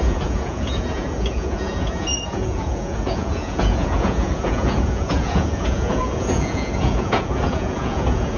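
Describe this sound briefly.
Theme-park railway train rolling along its track, heard from on board.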